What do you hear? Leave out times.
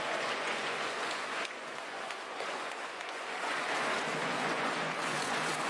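Crowd of spectators in an ice hockey arena clapping and cheering.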